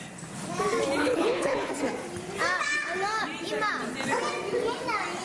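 Several children's voices chattering and calling out at once, high-pitched and overlapping.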